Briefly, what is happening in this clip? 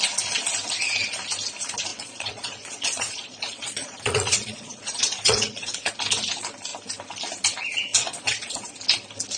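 Batter-coated custard cake pieces deep-frying in hot oil in a kadai: a steady crackling sizzle full of tiny pops, with a few sharper clicks.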